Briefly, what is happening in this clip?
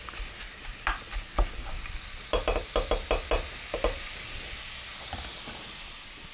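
Ground beef sizzling steadily as it browns in a frying pan, with a meat chopper scraping and tapping against the pan.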